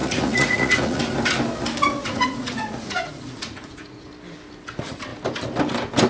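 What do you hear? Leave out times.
Motorized treadmill running with a steady motor hum under a dog's quick paw steps on the belt.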